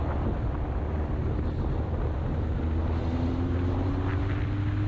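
Motorcycle engine running under way, its pitch rising slowly from about two and a half seconds in as it accelerates, with heavy wind noise on the microphone.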